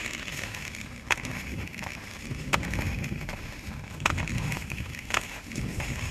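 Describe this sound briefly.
Roller-ski wheels rolling over rough, leaf-covered asphalt in a steady grinding rush.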